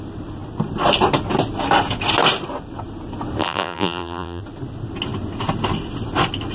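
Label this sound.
plastic packaging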